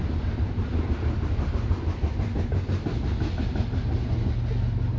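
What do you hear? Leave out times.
Freight train of loaded crude-oil tank cars rolling past at close range, wheels clicking over the rail joints under a heavy rumble.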